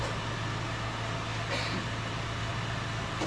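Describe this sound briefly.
Cargo truck's engine idling steadily as a low, even hum, with a few light knocks.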